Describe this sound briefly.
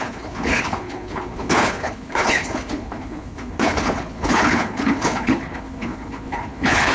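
Excavator's hydraulic grapple gripping, dragging and dropping scrap sheet metal and car parts, with irregular metallic clattering, crunching and scraping over the steady low running of the machine's engine.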